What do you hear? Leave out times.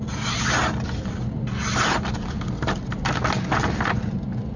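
A freshly sharpened folding knife slicing again and again through a hand-held sheet of lined paper, each cut a short scraping rasp.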